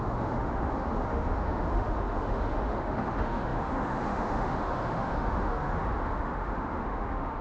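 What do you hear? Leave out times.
Steady rush of wind over the microphone and road noise from riding a bicycle along a city street with traffic, the low rumble rising and falling.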